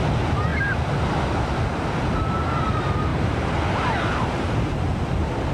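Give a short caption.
Ocean surf breaking and washing up the beach, steady throughout, with wind gusting on the camcorder microphone as a low rumble.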